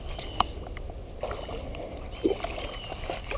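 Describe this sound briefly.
A hooked bass being played and reeled in on a spinning reel: scattered clicks and ticks from the reel and rod handling, with water sloshing as the fish fights at the surface, over a steady low rumble.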